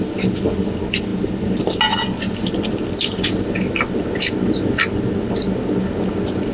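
Close-up chewing with the mouth closed: scattered wet mouth clicks and smacks, with one sharper, ringing click about one and a half seconds in, over a steady low room hum.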